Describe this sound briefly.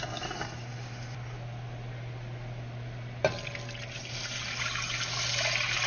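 Dried elderberries and ground spices slide off a plate into a cast iron pot.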